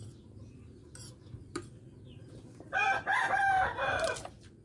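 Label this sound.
rooster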